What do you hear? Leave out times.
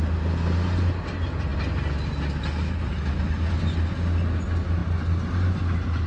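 Komatsu D68E bulldozer's diesel engine running hard under load, with the clank and rattle of its steel crawler tracks as it pushes rock.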